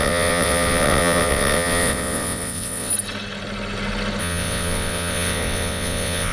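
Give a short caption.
Proxxon PD 250/e mini lathe running while a 10 mm twist drill bores into a spinning steel bar, run at a slowed spindle speed for a cleaner cut. The machine noise holds several steady tones.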